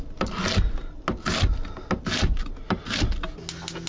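Kamikoto Japanese-steel chef's knife chopping peppers on a plastic chopping board, heard as an irregular series of knocks. Near the end comes a quick run of sharp clicks as the gas hob's burner is lit, and a low steady hum sets in.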